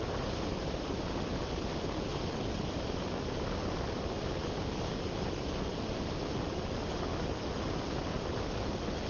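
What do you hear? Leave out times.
Steady, loud rush of wind buffeting an action camera's microphone in flight high above the ground, with no breaks or changes.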